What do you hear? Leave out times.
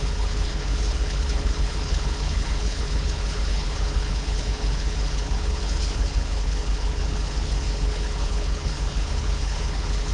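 Tractor engine driving a Kverneland bale shredder, running steadily under load with a constant whine from the straw-blowing rotor over a heavy low rumble.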